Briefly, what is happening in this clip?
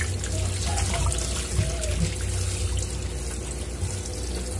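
Kitchen tap running steadily into a stainless steel sink, the water splashing over a raw whole chicken in a plastic tub as it is rinsed by hand.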